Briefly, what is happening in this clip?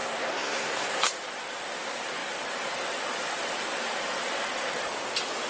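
Steady rush of a stream running nearby, with an insect's high, thin buzz that starts and stops several times.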